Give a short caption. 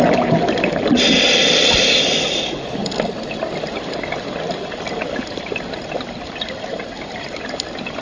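Scuba diver breathing through a regulator underwater.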